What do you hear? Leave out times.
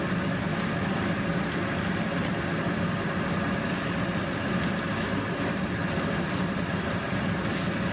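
Kimchi tuna fried rice stir-frying in a pan on a gas stove: a steady sizzle and hiss, with a steady hum under it and the spatula scraping and tossing the rice.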